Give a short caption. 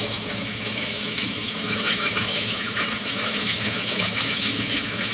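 Kitchen tap running steadily into a stainless steel sink, with light scrubbing of a small metal part under the stream.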